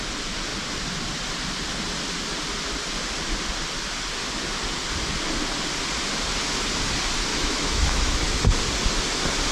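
Forest ambience: a steady rushing hiss that grows a little louder over the last few seconds. Near the end come a few low thumps and one sharp click.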